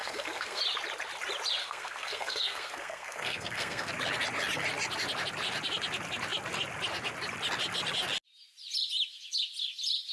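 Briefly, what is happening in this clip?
Ducks and birds calling.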